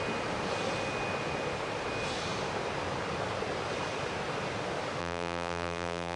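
River water rushing steadily over rocky rapids. A faint, thin high tone fades out about two and a half seconds in.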